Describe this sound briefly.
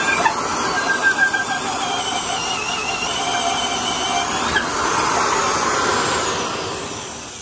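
Porter-Cable #372 half-inch D-handle drill with a 3.6-amp motor boring through wood with a large auger bit, heavily loaded and drawing well over its rated current. The motor whine wavers up and down in pitch as the bit loads and frees.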